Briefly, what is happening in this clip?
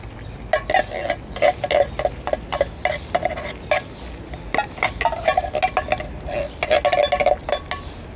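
Metal spoon scraping and knocking inside an emptied tomato tin.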